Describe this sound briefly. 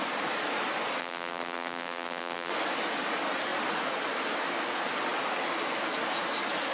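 Shallow mountain stream rushing over cobbles and a small riffle, a steady, even rush of water that does not change.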